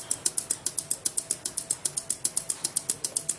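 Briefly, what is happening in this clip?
Three small relays in a transistor-less LED chaser circuit clicking on and off in turn, a rapid, even ticking that keeps time with the running lights.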